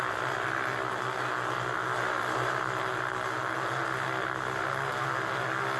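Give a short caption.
Motorcycle engines running continuously inside a steel globe of death, the drone rising and falling in a repeating pattern as the bikes circle the sphere.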